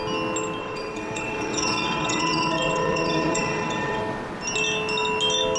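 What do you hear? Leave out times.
Koshi Air wind chime ringing.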